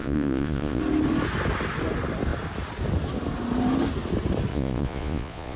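A drifting car's engine, heard through heavy wind buffeting on the microphone as the car slides sideways across a wet track.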